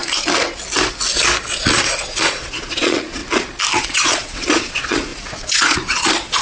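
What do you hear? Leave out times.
Hard ice being bitten and chewed.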